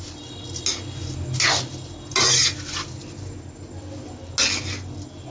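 Metal spatula scraping against a large iron kadhai as washed rice and vegetables are stirred together, several separate scrapes over a faint steady hum.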